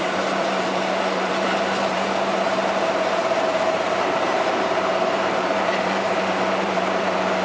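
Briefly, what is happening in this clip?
Horizontal band saw cutting a clamped bundle of round metal bars: a steady mechanical drone with a constant low hum and a higher whine.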